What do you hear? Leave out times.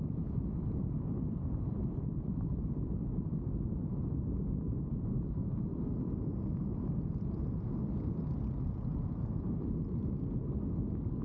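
Steady wind rush buffeting the microphone of a helmet-mounted camera as an e-bike rides along at speed.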